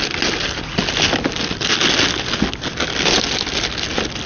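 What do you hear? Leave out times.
Plastic courier mailer bag being cut and torn open by hand, the plastic crinkling and rustling unevenly, with a few sharp crackles.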